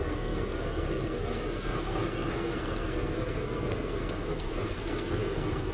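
Steady sizzle and burner noise from a gas-fired wok of frying oil, with scattered faint pops, while boiled eggs are turned by hand in a bowl of thick batter.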